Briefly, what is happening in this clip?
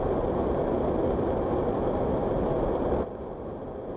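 Jet aircraft in flight: steady jet engine and airflow noise, its level jumping up and down abruptly several times as the footage cuts between shots.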